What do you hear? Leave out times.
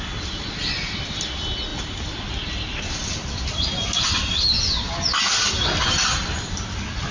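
Hands patting a ball of mixed maize and bajra (pearl millet) dough between the palms to flatten it into a rotlo.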